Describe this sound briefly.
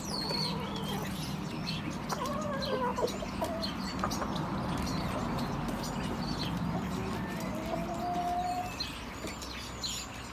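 Backyard chickens clucking softly while pecking at food, with small wild birds chirping in short high notes.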